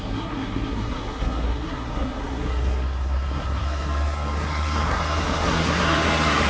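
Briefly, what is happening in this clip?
Road traffic passing on a city street.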